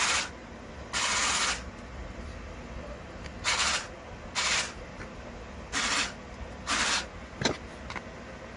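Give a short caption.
Screws being driven into an RC buggy's chassis with a hex driver.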